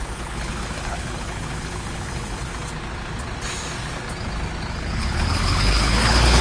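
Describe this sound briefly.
Slow-moving city buses and cars on a narrow street.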